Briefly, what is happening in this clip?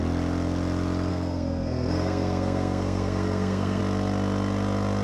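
Linhai 400S Dragonfly ATV engine running, its revs rising and falling repeatedly.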